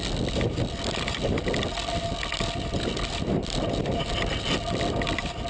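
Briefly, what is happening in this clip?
The 36-inch Coker unicycle tyre rolling downhill over a dirt and gravel fire road: a loud, continuous rough rumble picked up by a camera mounted on the unicycle.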